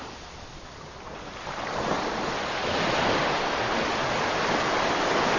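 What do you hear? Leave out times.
Sea surf.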